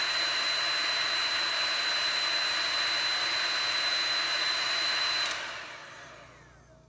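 Heat gun on its low setting blowing steadily, with a high steady whine over the airflow. About five and a half seconds in it is switched off and its fan winds down.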